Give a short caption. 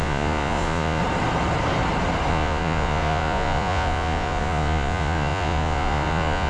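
Kintetsu 7000 series subway train running steadily through a tunnel, heard from inside the front car: an even, unbroken rumble of wheels and running gear with faint steady tones above it.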